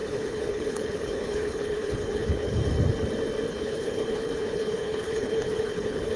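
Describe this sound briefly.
Bafang BBS02 750 W mid-drive e-bike motor whining under power. Its pitch rises as the bike speeds up, holds steady.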